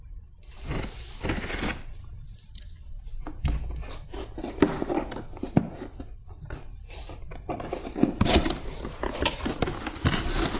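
A blade slitting the tape along a cardboard box, scratching and clicking, then the cardboard lid and flaps scraping and rubbing as they are pried open, getting busier and louder near the end.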